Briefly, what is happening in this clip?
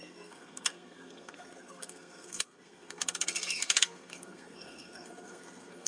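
Metal hand tools clinking and knocking against a Honda XRM125's swing arm during its removal: a few single knocks.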